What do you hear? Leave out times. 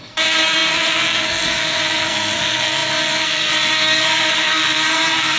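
Quadcopter drone hovering, its propellers giving a steady buzzing whine made of several pitches at once.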